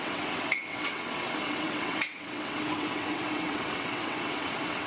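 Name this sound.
metal shaper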